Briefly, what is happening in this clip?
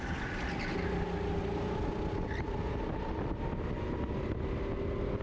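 Sodi RT10 racing kart engine heard onboard at high revs, its pitch climbing slowly along the straights and falling back sharply a few times as the kart slows for corners, with wind noise over the microphone.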